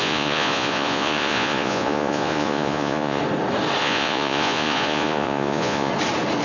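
Loud, steady rumbling noise with a low hum running under it and scattered faint clicks.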